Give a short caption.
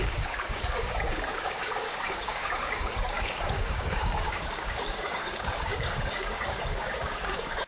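Small mountain stream running and trickling over rocks, a steady rush of water with a low rumble underneath.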